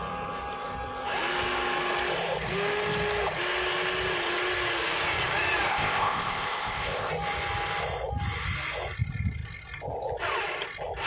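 Huina RC toy excavator's electric motors whining as it slews round and raises its boom and bucket. The whine comes in runs of a second or a few seconds, stepping in pitch from one movement to the next, with a short pause and a click about nine seconds in.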